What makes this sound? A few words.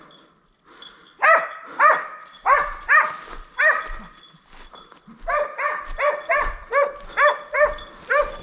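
hound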